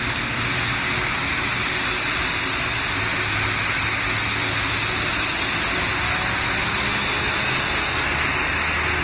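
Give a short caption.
TIG welding arc on carbon steel pipe, hissing steadily as the weld bead is laid, with a low hum underneath.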